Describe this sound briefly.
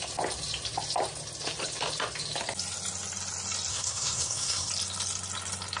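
Kababs frying in oil in a wok.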